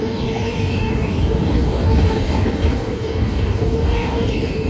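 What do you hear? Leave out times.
Double-stack intermodal container train rolling past: a steady rumble and rattle of the well cars on the rails, with short high squeals from the wheels coming and going throughout.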